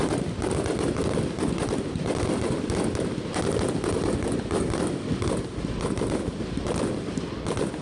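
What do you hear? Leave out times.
Aerial fireworks.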